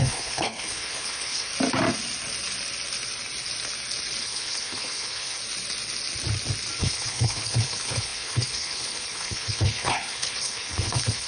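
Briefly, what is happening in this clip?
Diced bacon sizzling steadily in a skillet, with irregular short knocks and scrapes as kernels are cut from an ear of corn into a metal bowl, and a few sharper clicks.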